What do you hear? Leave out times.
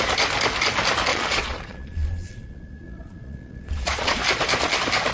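Protein shaker bottle with cold water and whey powder shaken hard: a fast, continuous clatter of the liquid and powder slapping inside.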